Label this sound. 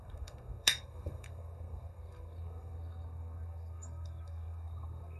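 reloading press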